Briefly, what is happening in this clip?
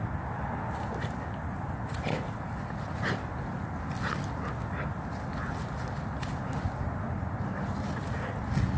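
Two dogs play-fighting on grass.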